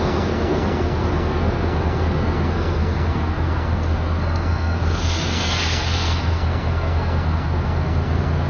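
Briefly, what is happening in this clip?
BNSF diesel-electric locomotives running with a steady low rumble.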